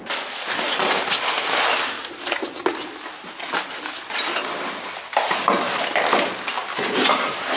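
A handbag and its packaging being handled: irregular rustling with several sharp clicks and knocks, the loudest about five seconds in.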